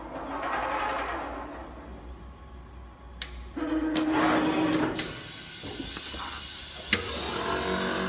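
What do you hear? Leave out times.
Single-head quilting machine and its motors running, in several stretches of whirring and humming.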